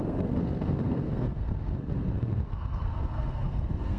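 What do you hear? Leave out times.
Chrysler Valiant's engine under hard acceleration, with wind buffeting on the microphone and tyre noise.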